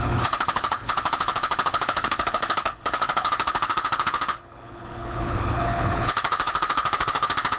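A PKM 7.62 mm machine gun fires long bursts from a helicopter's open door at about ten shots a second, with a brief break about two and a half seconds in. It falls silent for about a second just before the middle, leaving the drone of the helicopter's rotor and engines, then fires again in another long burst.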